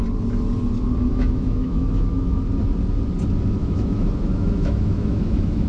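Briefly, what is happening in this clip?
Hummer EV driving slowly over an off-road course, heard from the cab: a steady low rumble of tyres and suspension, with a faint electric-motor whine that rises and falls slowly and a few light ticks.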